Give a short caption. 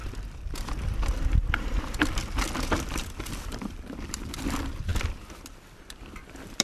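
Mountain bike riding down a rocky trail: wind buffets the camera microphone with a heavy low rumble over constant clicking and rattling from the bike and its tyres on rock and dirt.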